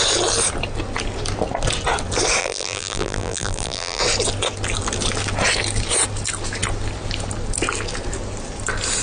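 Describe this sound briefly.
Biting and chewing of braised meat on the bone, close to the microphone, coming in irregular bursts over a steady low hum.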